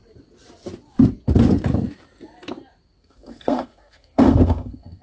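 Four or five dull thumps and knocks, spaced out with quiet between them, as a plastic-bodied cordless chainsaw and cardboard packing are handled and set down on a wooden table.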